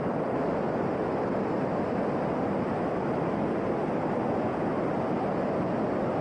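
Mountain stream rushing down a steep rocky cascade: a loud, steady roar of white water close to the microphone.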